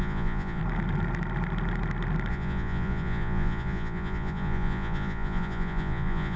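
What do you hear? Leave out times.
Harley-Davidson motorcycle's V-twin engine running steadily while cruising at road speed, heard loud from a camera mounted on the bike.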